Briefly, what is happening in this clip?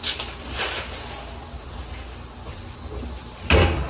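Cabinet doors and dishware knocking as a kitchen cabinet is emptied.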